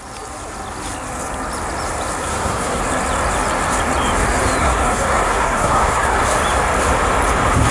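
Insects chirping in the grass, with a low rushing noise from a distant freight train that grows steadily louder as it approaches. The sound fades in at the start, and there are a few short bird chirps near the middle.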